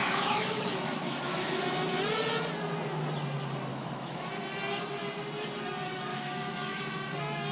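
Parrot Bebop 1 quadcopter's four electric motors and propellers spinning up for takeoff, a rising whine near the start, then a steady buzzing whine whose pitch wavers as the drone climbs and holds in the air.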